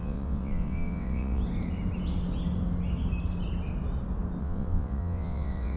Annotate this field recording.
Trying out a new Primo EM172 boundary mic, hand held, in a local wood at 6pm on a Friday evening. A busy road, 1 Km away on the right (due South), is taking holiday makers to the coast for the weekend. The ever present aircraft are heading to and fro the three main london airports. No wonder the Muntjac deer is sounding a bit cheesed off. Pip power from an LS-10. Shortly after making the recording I was chased home by a heavy rain shower.